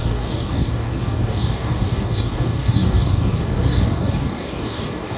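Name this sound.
streetcar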